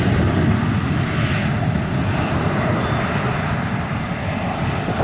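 Jet engine noise from a Boeing 737-400's CFM56-3 turbofans on the runway: a steady, deep rumble that slowly grows fainter.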